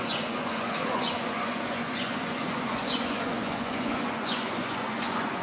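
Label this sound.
bird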